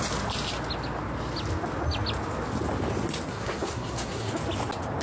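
Young chicken being handled: wings flapping and feathers rustling against a jacket, with scattered clicks. A few short high bird chirps come about a half to two seconds in.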